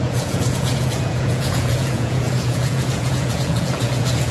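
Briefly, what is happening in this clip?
Steady low hum of a room fan, with faint irregular scratching as a toothbrush is worked over a Siberian husky's teeth.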